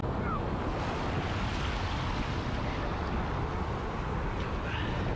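Surf breaking on the beach, with wind buffeting the microphone: a steady, dense rushing noise.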